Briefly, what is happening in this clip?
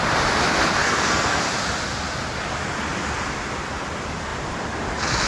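Wind on the microphone and breaking surf.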